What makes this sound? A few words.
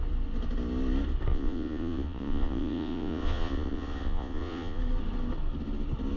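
dirt bike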